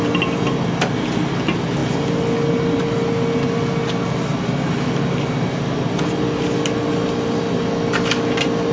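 Steady hum of a shop's machinery with knocks of items set on a checkout counter, and a short high beep from a barcode scanner near the start.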